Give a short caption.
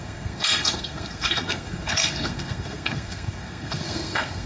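Steel bolts, nuts and washers clinking and rattling against the steel base of a hydraulic press as they are fitted through holes and threaded on by hand. Scattered sharp clicks.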